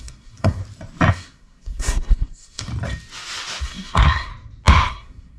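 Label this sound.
chopping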